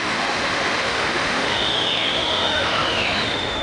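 A large crowd of children clapping and cheering, a dense even wash of noise, with a few high, dipping whistle-like calls in its second half.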